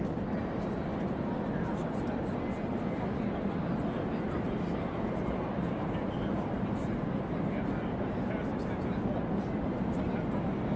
Midtown East, New York City, New York, USA - NYC, grand central station
NYC, grand central station, main hall, pedestrians, hum of voices;
15 February